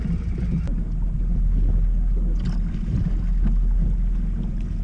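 Wind buffeting the microphone on an open boat on choppy water, heard as a loud, steady low rumble that grows heavier about a second in, with a single sharp click just before.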